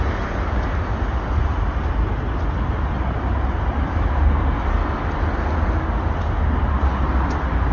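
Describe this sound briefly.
Steady road-traffic noise with a deep, even rumble underneath.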